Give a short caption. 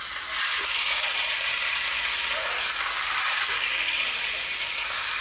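Thin marinated chicken pieces sizzling as they shallow-fry in a little oil on a hot iron tawa.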